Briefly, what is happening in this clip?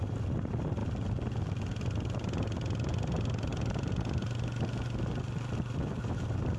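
Wind buffeting a handheld phone microphone while walking.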